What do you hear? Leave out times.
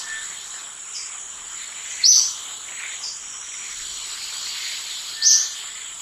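A steady high insect hum.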